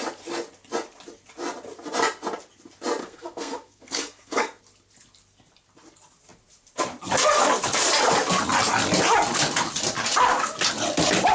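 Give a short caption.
Two beagles at their food: short bursts of sniffing and eating noises.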